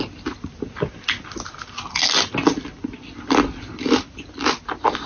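Close-miked crunching and chewing of a crunchy beef taco's hard fried shell, with one loud crisp crunch about two seconds in and smaller crunches and mouth clicks around it.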